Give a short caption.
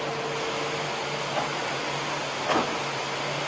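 Steady assembly-plant machinery noise, a constant hum and hiss, with a few short knocks.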